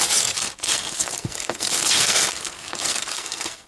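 Packaging crinkling and rustling in irregular bursts as a package is unwrapped by hand.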